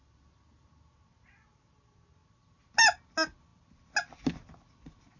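A cat playing with a plush toy under a cloth mat: two short, high squeaks about half a second apart, then a burst of thumps and rustling as it pounces on the mat.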